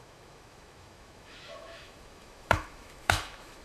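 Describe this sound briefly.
Hatchet chopping and splitting small pieces of firewood on a log chopping block.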